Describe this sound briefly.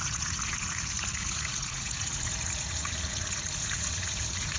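Water spurting and dribbling from the leaking hose fitting at the bottom of a plastic vacuum chicken waterer and splashing onto grass in a steady stream: the fitting has not yet sealed.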